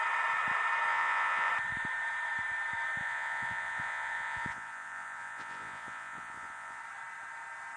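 ESU sound decoder in an H0 model of a Stadler KISS electric multiple unit playing its standing-train sound through the model's small loudspeaker: a steady fan-like hiss with several held tones. It steps down in level about one and a half seconds in and again about four and a half seconds in.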